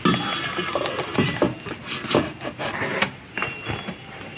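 Irregular knocks and clatter of an air fryer basket being handled and pushed into the air fryer. A thin steady high tone comes in near the end.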